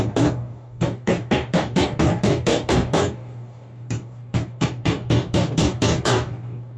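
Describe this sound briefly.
A hammer driving small nails into the thin back panel of a flat-pack bookcase.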